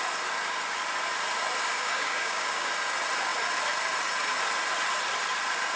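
Steady, even background noise: a constant hiss with a faint steady hum and no distinct events.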